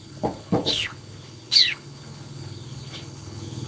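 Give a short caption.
Small birds chirping.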